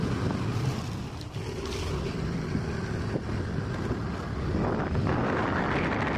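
Wind buffeting the microphone on a moving motorbike, over a low rumble from the road and engine. The wind noise grows louder about four and a half seconds in.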